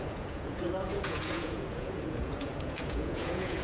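A few sharp clicks from a carrom board, the striker knocking into the wooden carrom men: two about a second in and one near three seconds, over faint murmured voices.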